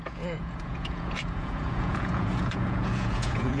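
Steady low hum of a car idling, heard from inside the cabin, with a few faint clicks.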